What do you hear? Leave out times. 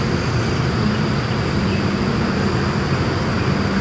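Outdoor ambience of insects droning steadily in a thin high tone over a steady low rumble.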